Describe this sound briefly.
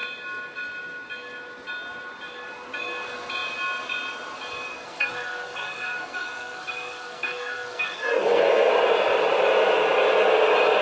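Onboard sound system of a Lionel Vision Line O-gauge Santa Fe 2-10-10-2 No. 3000 steam locomotive model, standing still.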